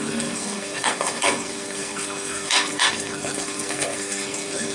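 Spatula stirring sliced onions in a metal kadai, knocking and scraping against the pan four times, the two loudest knocks close together about three seconds in, over a faint sizzle of onions frying in oil.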